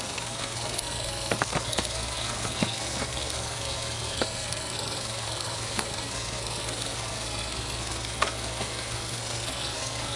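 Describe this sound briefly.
Subaru Legacy B4 2.0GT spec.B's turbocharged 2.0-litre flat-four boxer engine idling steadily.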